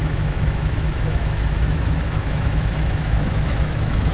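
A large engine idling, a steady low rumble.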